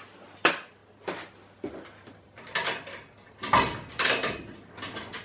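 A small chain come-along being worked to lift a milling machine's ram: a string of sharp metallic clicks and chain rattles at irregular intervals, bunched most closely about three and a half seconds in.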